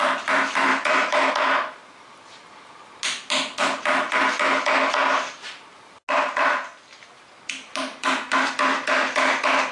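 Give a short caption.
Byō tacks being hammered into the leather head of a taiko drum.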